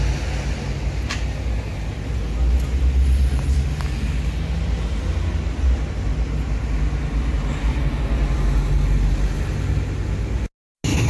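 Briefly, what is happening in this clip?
Steady low rumble of a car's engine and road noise, heard from inside the cabin, with a few faint clicks.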